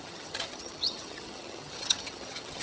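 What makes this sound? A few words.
camera shutter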